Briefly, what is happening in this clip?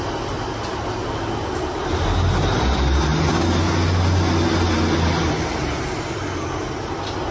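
Diesel train engine heard from inside the carriage, running steadily.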